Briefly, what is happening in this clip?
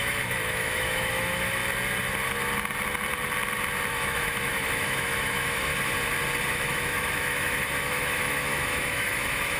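Twin-cylinder road-racing motorcycle engine at high revs, heard from an onboard camera.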